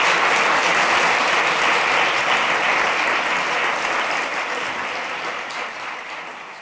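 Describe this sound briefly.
Audience applauding.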